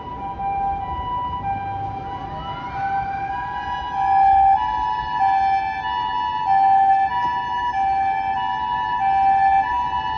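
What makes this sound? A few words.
ambulance siren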